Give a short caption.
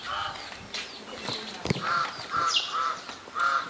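Bird calls.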